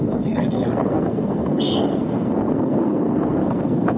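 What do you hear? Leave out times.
Steady wind buffeting on the microphone of a camera riding in the open along a road, over road noise.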